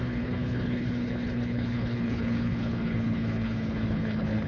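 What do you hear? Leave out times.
KTM Duke 390 single-cylinder engine running through an Akrapovic Racing Line exhaust while cruising. Its pitch gently sags and swells several times as the throttle is eased and opened again.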